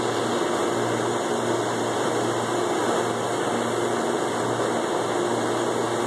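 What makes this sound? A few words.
motor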